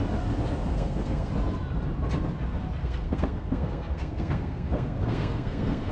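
Barbisan ghost train car rolling on its steel track: a steady low rumble from the wheels with irregular clicks and clacks, more of them in the second half.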